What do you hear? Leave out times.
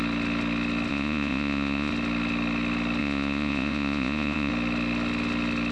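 Fichtel & Sachs ST-204 two-stroke engine of a portable generator set running at a steady, constant speed on a test run.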